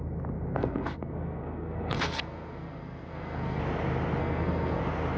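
Steady low hum of a yacht's engine running, with two pairs of sharp clicks about a second and two seconds in. A rushing hiss rises over the hum about three and a half seconds in.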